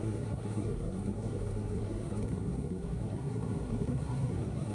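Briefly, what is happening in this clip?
Motorcycle engine running steadily.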